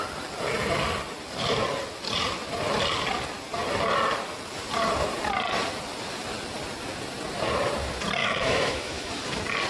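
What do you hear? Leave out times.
Fallow bucks croaking in the rut.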